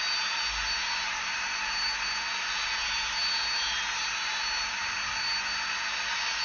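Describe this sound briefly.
Dremel rotary tool running at a steady high-pitched whine, with a small grinding stone grinding a fountain-pen nib held against it to shape the tip.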